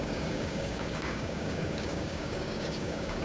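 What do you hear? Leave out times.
Steady rushing noise of a gas stove burner under a large aluminium pot of boiling water, with a few light clinks of a wire strainer against the pot.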